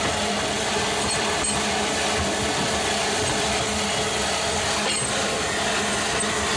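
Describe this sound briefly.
Narrow-gauge steam locomotive running along the track, heard from on the engine: a loud, steady running noise of the engine and its wheels on the rails.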